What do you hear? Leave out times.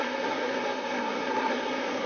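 A boat's engine running steadily, with a steady hum.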